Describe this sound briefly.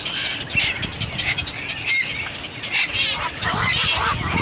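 Black-crowned night herons calling at the nest: a busy run of short, harsh calls and clicks.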